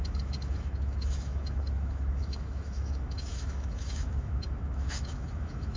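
Fingers scraping and rustling in loose soil and dry leaves while an old coin is lifted out, a handful of short scratches over a steady low rumble.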